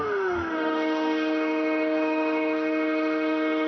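Arena goal horn blowing a long, steady multi-note chord after a home-team goal. It settles in about half a second in as a falling tone fades out.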